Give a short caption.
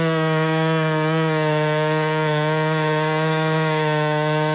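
Homelite XL76 two-stroke chainsaw idling.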